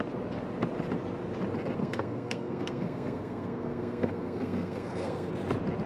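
A hose-fed steam iron worked over cloth on an ironing board: scattered sharp clicks and light knocks over a steady low hum.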